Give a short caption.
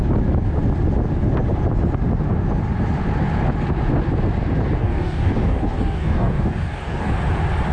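Wind rushing over a camera microphone on a road bike riding in a racing pack at about 24 to 29 mph.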